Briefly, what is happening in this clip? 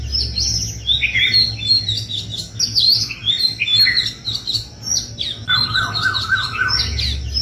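A dense chorus of songbirds chirping and twittering, many short calls overlapping.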